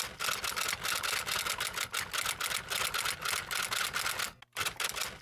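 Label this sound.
typewriter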